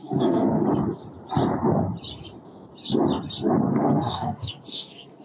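Small birds chirping over and over, together with five or six rough, rumbling bursts of low noise, each under a second long, which are louder than the birds.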